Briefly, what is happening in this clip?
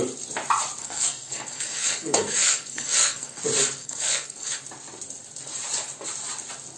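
Kitchen clatter: irregular clinks and knocks of dishes and utensils as a countertop is tidied.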